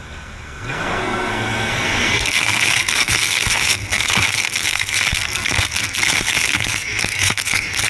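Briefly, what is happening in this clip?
Racing jet ski engine idling with a steady low hum.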